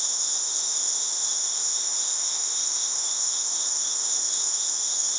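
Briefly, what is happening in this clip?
Chorus of singing insects: a steady, high, shrill tone over a fast-pulsing lower trill, both unbroken.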